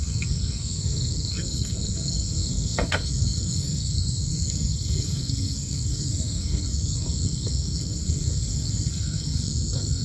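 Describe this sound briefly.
Insects trilling in a steady high-pitched chorus over a low rumble of outdoor ambience.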